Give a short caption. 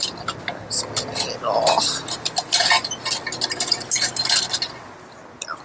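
Small tools clicking and clinking as they are handled in a search for a potter's needle tool.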